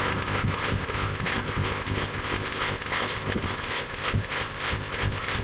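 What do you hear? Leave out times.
Kubota DC70 rice combine harvester running, a steady engine drone with a few sharp knocks.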